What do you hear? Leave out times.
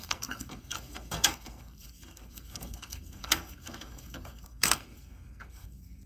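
Handling noise from reassembling an HP 4001 laser printer: scattered clicks, taps and light scraping of a screwdriver on the printer's metal frame and plastic parts.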